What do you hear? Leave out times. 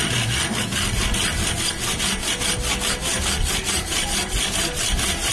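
Old hand saw cutting through a hand pump valve part clamped in a vise.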